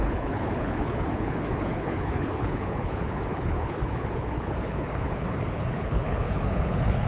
adjusting my recording position in relation to a curved concrete sea barrier